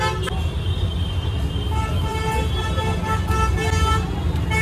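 Street traffic rumbling, with vehicle horns tooting repeatedly, several short honks over the last few seconds.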